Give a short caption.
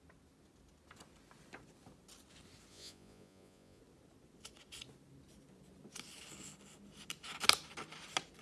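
Sheets of origami paper being handled and folded: rustling and sliding in two longer stretches, with scattered sharp snaps and taps, three of them louder than the rest.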